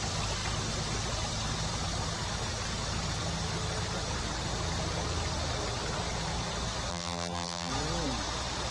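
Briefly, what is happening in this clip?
Steady rushing of water from a small waterfall on the river.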